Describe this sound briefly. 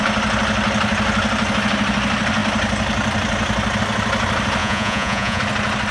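Heavy diesel truck engine idling steadily, with an even low throb.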